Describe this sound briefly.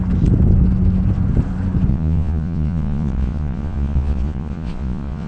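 Gondola cabin riding along its cable: a steady low mechanical hum and rumble, with a couple of faint knocks.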